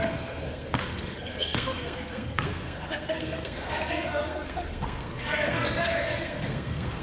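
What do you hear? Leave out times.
Indoor basketball play on a hardwood court.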